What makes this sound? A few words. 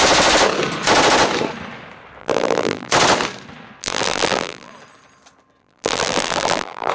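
machine gun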